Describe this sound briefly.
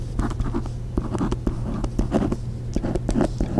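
Ballpoint pen writing on lined paper: an uneven, continuous run of short scratching strokes of the tip across the page, with a steady low hum underneath.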